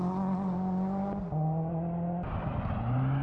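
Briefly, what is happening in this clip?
Rally cars passing one after another, each engine revving hard. The pitch climbs and drops repeatedly through gear changes and lifts, and the sound switches abruptly from one car to the next several times.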